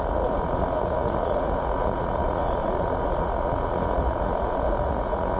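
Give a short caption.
Camera drone's electric motors and propellers running, heard from its onboard microphone.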